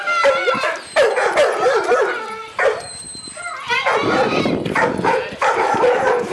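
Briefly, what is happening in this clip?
Several dogs barking repeatedly in short sharp barks, mixed with yips and whining.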